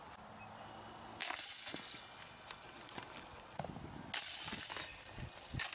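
Chains of a steel disc golf basket jangling as putted discs strike them, three times: about one and a half seconds in, about four and a half seconds in, and near the end. Each jangle starts suddenly and dies away over about a second.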